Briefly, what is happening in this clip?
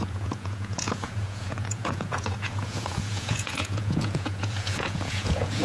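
Scattered small clicks and scrapes of a precision screwdriver backing out the tiny screws that hold a power bank's circuit board, and of the plastic case and board being handled, over a low steady hum.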